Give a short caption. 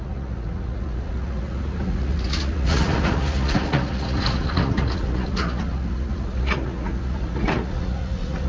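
Excavator engine running steadily under load.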